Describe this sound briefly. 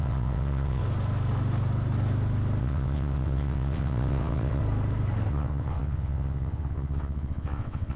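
ATV engine running steadily under way, its note dipping briefly a couple of times.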